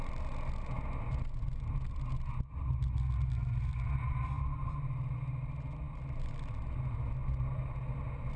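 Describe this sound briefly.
The Peugeot 206 GTI S16's 2.0-litre four-cylinder engine pulls hard inside the cabin at racing pace, with road noise.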